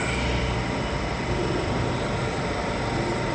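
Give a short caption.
Sydney Trains double-deck electric train standing at the platform, its equipment humming steadily with a constant whine.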